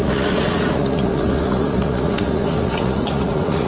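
A person faintly chewing a spoonful of soft broccoli cheese casserole, with a few small mouth clicks, over a steady faint hum.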